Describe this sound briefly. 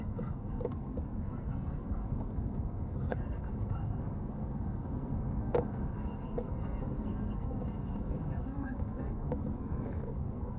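Steady low rumble of a car's road and engine noise heard from inside the cabin while driving.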